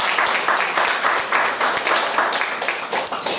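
Congregation applauding: a dense, irregular patter of many hands clapping, which eases off near the end.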